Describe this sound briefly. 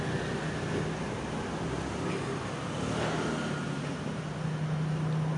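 Steady road traffic noise.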